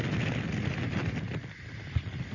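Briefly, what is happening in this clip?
Fast runoff rushing through a breach in a beach sand berm, with strong wind buffeting the microphone in a dense crackle that eases briefly a couple of times.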